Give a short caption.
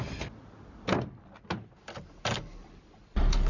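A few sharp clicks and knocks of keys in a lock and a door.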